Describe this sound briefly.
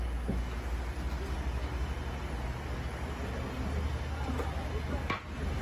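A steady low rumble.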